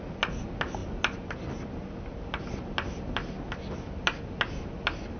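Chalk writing on a blackboard: faint, irregular taps and clicks as the chalk strikes and lifts off the board, about a dozen sharp ticks.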